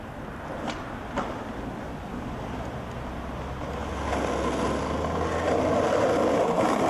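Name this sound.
skateboard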